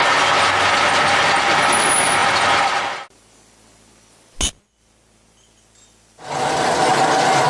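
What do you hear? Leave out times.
A metal lathe runs with a steady mechanical hum.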